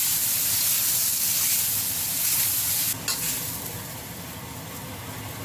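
Shrimp and asparagus sizzling in a stainless steel wok as a metal spatula stirs and scrapes them. A sharp knock comes about three seconds in, and the sizzle is a little quieter after it.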